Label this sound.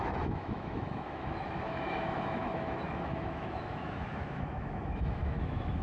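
train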